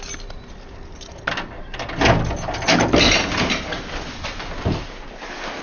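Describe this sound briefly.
A bunch of keys jangling and clicking as they are handled at a gate lock.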